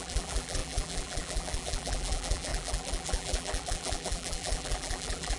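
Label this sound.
sieve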